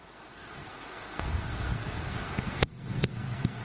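Low rumbling noise of air buffeting a microphone, swelling about one and a half seconds in, with two sharp clicks near the end.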